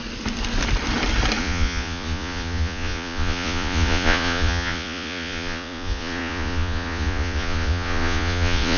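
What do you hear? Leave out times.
Mountain bike riding fast down a dirt downhill trail: a steady low rumble of wind on the microphone, tyres on packed dirt, and the bike's chain and frame rattling over bumps.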